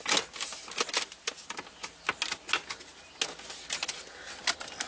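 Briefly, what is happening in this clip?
Plastic clips of a 2003 Mustang GT's radio and HVAC dash bezel clicking and knocking as the bezel is pressed home into the dash: a scattered string of sharp clicks.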